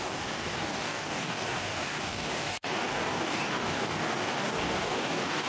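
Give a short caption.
Waterfall cascading over rock ledges: a steady rushing of falling water.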